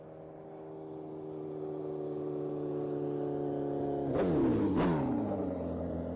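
Two inline-four sport bikes, a Suzuki GSX-R1000 and a Kawasaki ZX-14R, are racing flat out, their engine note growing louder as they close in. About four seconds in they scream past one right after the other, each pitch dropping sharply as it goes by.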